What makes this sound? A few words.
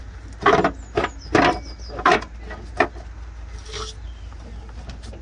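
hand tools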